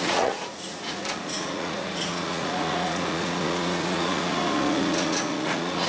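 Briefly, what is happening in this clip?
Heavy track-renewal work train running, its diesel engines humming steadily under scattered metallic knocks and clanks from the machinery handling concrete ties.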